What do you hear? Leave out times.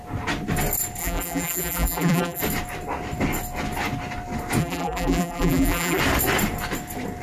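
Two Labrador retrievers, one yellow and one black, playing rough.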